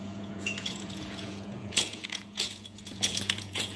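A steady low electrical hum, with several sharp metallic clinks and clicks in the second half.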